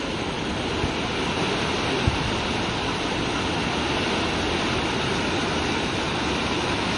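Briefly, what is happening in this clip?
Fast, muddy river rushing past in a steady wash of turbulent water.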